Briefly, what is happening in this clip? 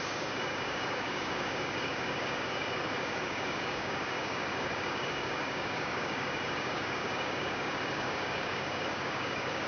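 Mobile crane's diesel engine running steadily under load during a heavy lift, with a steady high whine.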